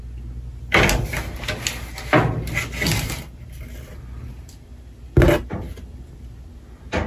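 Plastic fan panel and its cardboard box being handled: scraping and rattling for about two and a half seconds, then a sharp knock about three quarters of the way in and a lighter knock near the end.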